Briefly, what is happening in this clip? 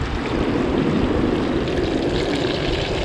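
Floured chicken deep-frying in hot coconut oil in a cast-iron Dutch oven.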